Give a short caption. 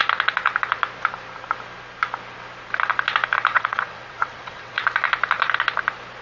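Keystrokes on a TX66 custom mechanical keyboard, typed in quick bursts of clicks with short pauses between them, over a faint steady low hum.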